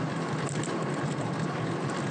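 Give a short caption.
Steady rushing noise of a fixed-gear bicycle ride, wind over the camera microphone mixed with tyres on the road, with a few faint clicks.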